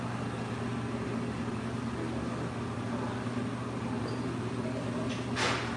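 Steady low hum, with a short hiss near the end.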